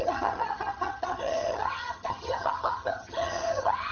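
A person's high-pitched wordless vocal cries, a quick run of short swooping rises and falls in pitch.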